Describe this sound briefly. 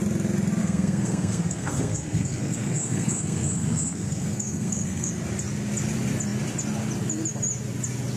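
Yamaha motor scooter engine idling steadily.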